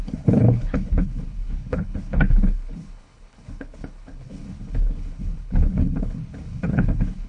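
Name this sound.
boat deck knocking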